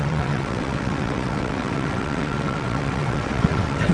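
Steady low hum of a vehicle engine running, with outdoor background noise; faint voices come in near the end.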